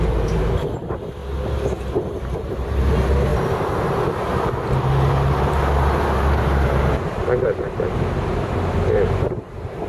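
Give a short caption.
Wind buffeting the microphone on a moving sightseeing bus, a heavy low rumble and hiss over the bus and street traffic.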